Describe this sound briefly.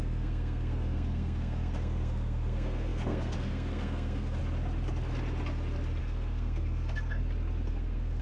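Small fishing boat's engine running steadily at idle.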